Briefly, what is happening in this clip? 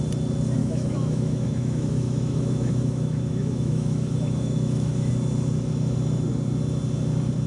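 An engine running at a constant speed with a steady low drone.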